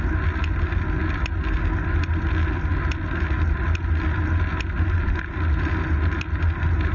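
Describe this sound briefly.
Steady low rumble of a road bicycle riding along, picked up by a seat-post-mounted GoPro Hero 2: wind on the camera and road vibration coming up through the frame, with frequent small ticks and knocks from the road surface.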